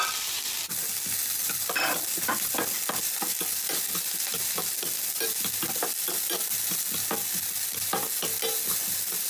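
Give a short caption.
Red onion and garlic sizzling in oil in a stainless steel frying pan, with a plastic slotted spatula scraping and clicking against the pan as they are stirred.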